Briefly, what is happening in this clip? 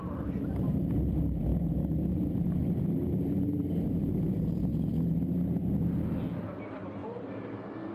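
SK Modified race cars' V8 engines running at racing speed.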